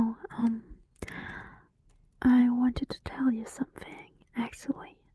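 A woman whispering close to the microphone in short, soft phrases.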